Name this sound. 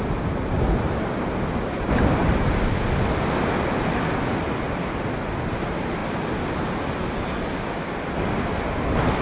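ocean waves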